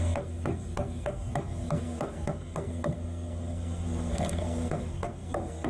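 A hammer striking a wood chisel to cut a notch out of old, gnarly timber: a run of sharp, evenly spaced blows, about three a second, a short pause in the middle, then another run.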